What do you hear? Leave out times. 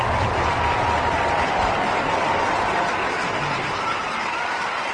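Theatre audience applauding.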